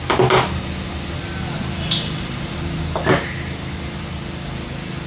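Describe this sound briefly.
Tools and a hair straightener being handled on a worktop: a few separate light knocks and clicks.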